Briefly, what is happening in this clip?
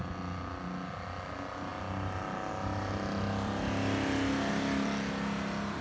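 A 1967 GMC Ansair Scenicruiser coach driving past.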